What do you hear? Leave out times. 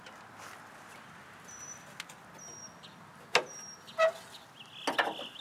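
Hood and engine-bay handling on a Chevrolet van.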